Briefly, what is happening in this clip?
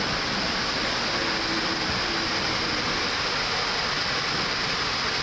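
A steady, even hiss of background noise.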